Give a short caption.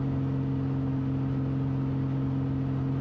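Extra 300 aerobatic aircraft's six-cylinder Lycoming engine and propeller heard from the cockpit, throttling up for the takeoff roll.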